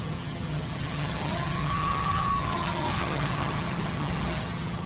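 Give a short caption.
Sea waves surging against a concrete seawall and washing back, with wind on the microphone.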